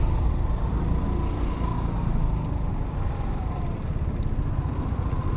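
Motor scooter engine running at low speed in slow traffic, with the rumble of idling cars and trucks close by.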